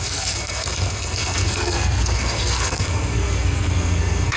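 Water poured from a bowl into a steel pot of tomato gravy, splashing and trickling for about three seconds, over a steady low hum. A brief sharp sound near the end.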